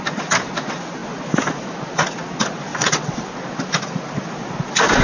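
Scattered sharp clicks and snaps as LED backlight strips are pulled off a TV panel, then a louder scuffing, crackling burst about four and a half seconds in.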